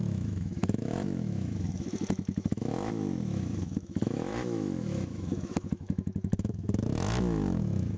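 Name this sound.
motorcycle engine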